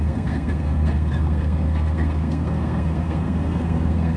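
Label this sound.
car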